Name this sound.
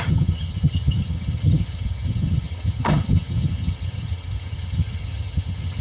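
throwing knife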